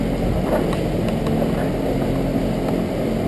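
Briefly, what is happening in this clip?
Steady low mechanical hum of room machinery.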